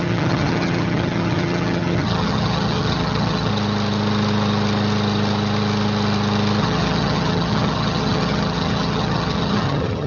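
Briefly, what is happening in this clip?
Troy-Bilt walk-behind lawn mower's small gasoline engine pull-started after storage.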